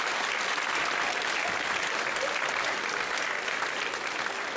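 Theatre audience applauding, dense clapping that gradually thins and fades toward the end.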